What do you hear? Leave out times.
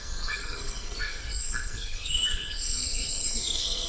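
Woodland birds singing together in a dense chorus: fast high trills and chirps from several songbirds overlap, with a few lower calls, over a steady low rumble.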